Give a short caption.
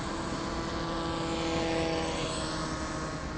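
The electric pusher propeller of a scratch-built R/C foam plane, driven by an E-max CF2822 brushless motor, whining as the plane flies past.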